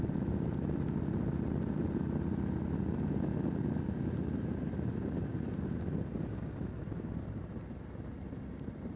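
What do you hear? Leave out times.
Yamaha Road Star V-twin cruiser under way at a steady road speed, the engine running under a rush of road wind.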